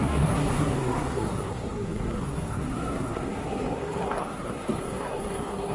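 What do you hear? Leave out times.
Motorcycle engine running on the road. Its pitch climbs as it accelerates and drops at gear changes several times, over steady road and wind noise.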